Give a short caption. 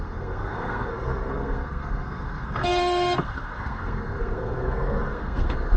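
Road and engine noise of traffic that grows louder.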